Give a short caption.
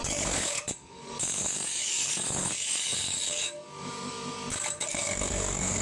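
Bench grinder grinding a small steel square held in locking pliers against the wheel, in three loud passes.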